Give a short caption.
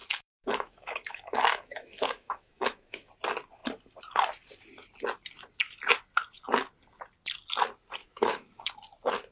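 Close-miked chewing of raw beef liver and omasum: wet, crunchy mouth sounds in quick succession.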